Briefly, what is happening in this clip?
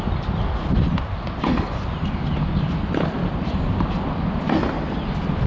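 Tennis rally on a hard court.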